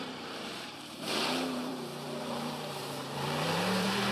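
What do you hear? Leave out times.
Off-road race cars' engines revving hard on a dirt track, their pitch climbing and falling with the throttle.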